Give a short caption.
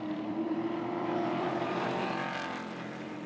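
Pro Truck race trucks running at racing speed on an oval track, several engines at high revs together.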